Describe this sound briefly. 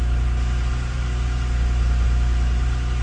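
2019 Lexus ES350's 3.5-litre V6 push-button started from inside the cabin: a couple of clicks, a brief crank.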